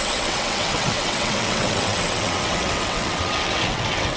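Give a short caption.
Subaru Impreza's 1.5-litre flat-four (boxer) engine held at raised revs.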